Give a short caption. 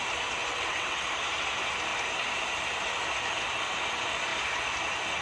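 Model train of empty coal hopper cars rolling past on layout track: a steady, unbroken mechanical clatter of the small cars running along the rails.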